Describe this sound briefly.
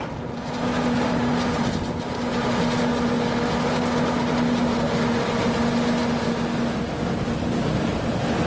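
A farm tractor's diesel engine and a CLAAS forage harvester running while harvesting maize silage. The machinery gives a steady, loud hum with a clear pitch.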